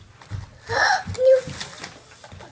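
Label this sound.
child voice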